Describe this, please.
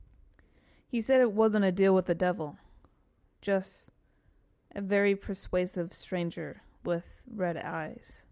Speech > Solo speech
Sets up a classic devil’s bargain with a modern twist—perfect for urban fantasy and moral dilemmas.